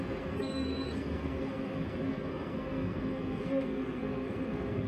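Tram running with a steady rumble and hum. A short high beep sounds once about half a second in.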